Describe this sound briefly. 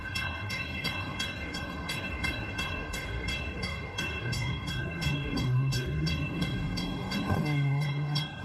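Grade-crossing bell dinging rapidly and steadily as a Brightline Siemens Charger SCB-40 locomotive approaches the crossing.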